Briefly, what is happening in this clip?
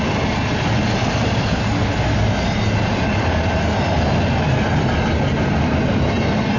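BNSF double-stack intermodal freight cars rolling past at close range: a steady, loud rumble and clatter of wheels on rail.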